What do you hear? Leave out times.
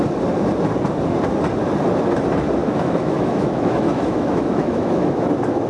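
Steam train running along its track, heard from an open carriage: a steady noise of the carriages and wheels on the rails.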